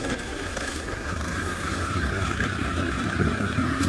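Open safari vehicle's engine running as it drives, a steady low rumble with a steady higher whine above it, slowly getting louder.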